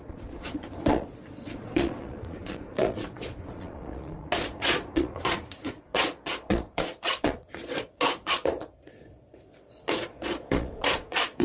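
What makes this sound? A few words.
plastering tool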